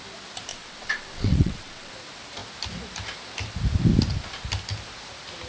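Computer keyboard typing: scattered light key clicks, with a few soft low thumps, one about a second in and a cluster around three and a half seconds in.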